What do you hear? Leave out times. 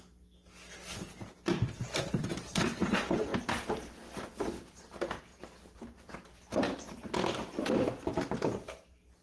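The plastic air filter housing of a Mercedes W210 E430 being unclamped and worked loose by gloved hands.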